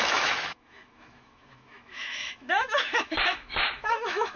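A young woman laughing hard in bursts, with two sharp slaps in the middle of the laughter. A short burst of noise, from an edited clip, cuts off under a second in.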